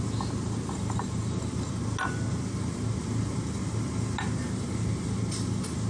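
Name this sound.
room hum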